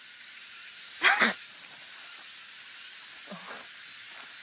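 Steady background hiss, with a short, loud vocal sound in two quick parts about a second in, and a fainter brief vocal sound a couple of seconds later.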